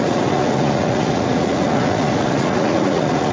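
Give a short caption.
2010 Scania K270 city bus heard from inside the cabin while cruising at motorway speed: a steady hum of engine and drivetrain over tyre and road noise, with a few faint steady whining tones.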